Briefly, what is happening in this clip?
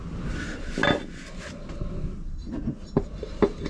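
Porcelain village houses being picked up and handled.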